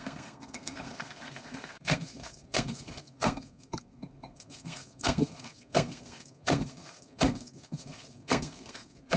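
Minced pork mixed with diced lotus root and onion being slapped by hand in a bowl, working the meat until it turns sticky. After a short stretch of quiet mixing come nine sharp slaps, roughly one every three-quarters of a second, with a brief pause midway.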